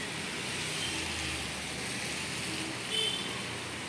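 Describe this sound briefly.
Steady hiss of heavy rain falling.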